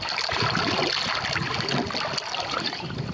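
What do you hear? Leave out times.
A hooked redtail catfish thrashing at the river's surface, making irregular splashes and churning water.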